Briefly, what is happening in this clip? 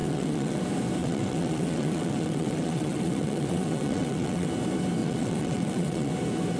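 Steady jet airliner cabin noise in flight just after takeoff: the low rush of engines and airflow heard from inside the passenger cabin.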